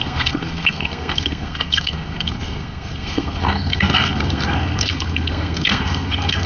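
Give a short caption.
A man chewing and eating satay and rice close to the microphone, with many small scattered clicks from mouth and spoon.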